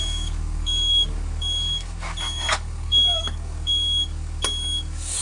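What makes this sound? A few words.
warning buzzer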